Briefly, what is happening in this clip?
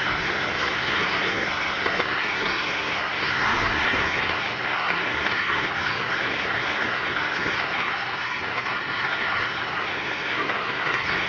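Steady rolling noise of a model train's wheels running on three-rail O-gauge track, picked up close by a camera riding on the flatcar the locomotive pushes.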